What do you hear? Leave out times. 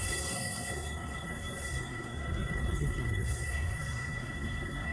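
Metra bilevel commuter train rolling along the tracks: a steady low rumble.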